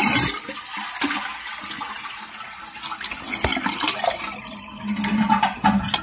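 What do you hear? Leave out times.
A rubber toilet flapper being worked off the flush valve inside a toilet tank.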